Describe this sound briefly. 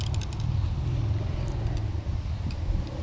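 Low, steady rumble of a bicycle rolling along an asphalt path, with air buffeting the microphone.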